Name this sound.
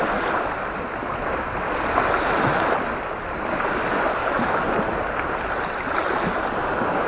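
wind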